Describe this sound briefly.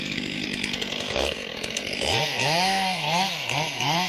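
Stihl MS 500i chainsaw, a fuel-injected two-stroke, running steadily and cutting wood.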